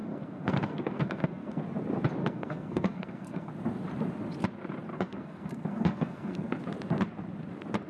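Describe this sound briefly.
Aerial firework shells bursting in quick succession: a continuous low rumble of booms with many sharp cracks throughout.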